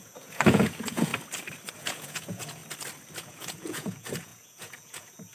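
Wet fishing net, tangled with twigs and leaves, being hauled into a small boat by hand: irregular knocks and scrapes of the net and sticks against the hull, the loudest a thump about half a second in.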